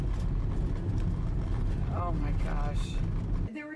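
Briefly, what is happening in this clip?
Steady low rumble of a campervan driving on a gravel road, heard from inside the cab, with voices talking over it.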